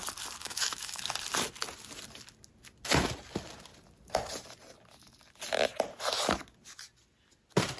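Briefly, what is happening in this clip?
Tissue paper rustling and crinkling inside a leather loafer as the shoe is handled.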